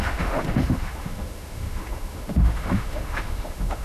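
Small waves slapping against a bass boat's hull, over a low rumble of wind on the microphone, with a heavier dull thump about two and a half seconds in.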